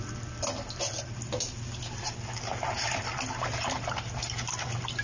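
Live crabs in basins of water: irregular small clicks and crackles of shell and water over a steady low hum.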